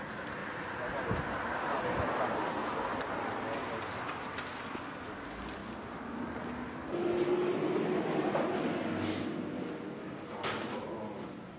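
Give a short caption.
Indistinct talking over steady city street noise, with a few sharp clicks.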